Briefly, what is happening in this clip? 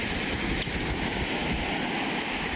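Ocean surf washing up a sandy beach, a steady loud rush, with wind buffeting the microphone.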